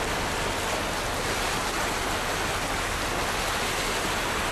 Wetlands, Tide
Zoom H6 +Rode NT4
連江縣, 福建省, Mainland - Taiwan Border, 14 October 2014